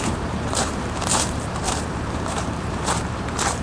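Footsteps, about two a second, each a short sharp step, over a steady low background rumble.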